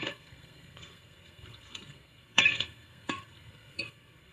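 Metal fork and spoon clinking against a plate while noodles are gathered, four short ringing clinks with the loudest about two seconds in.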